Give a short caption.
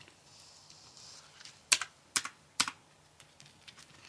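Calculator buttons being pressed: a few faint taps.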